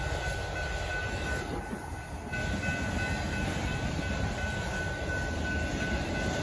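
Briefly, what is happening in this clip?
Freight train of autorack cars rolling past: a steady loud rumble and clatter of steel wheels on rail, with a thin high tone running through it.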